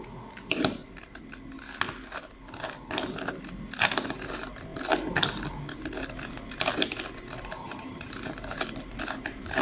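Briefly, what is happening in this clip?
Plastic 3x3 Rubik's cube being turned quickly by hand.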